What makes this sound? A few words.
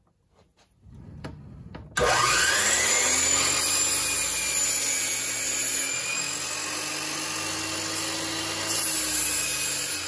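miter saw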